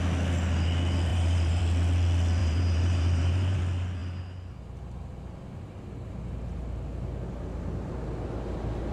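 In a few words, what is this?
truck engine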